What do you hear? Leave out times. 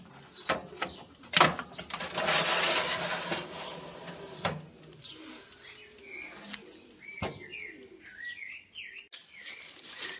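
Small birds chirping and a dove cooing throughout.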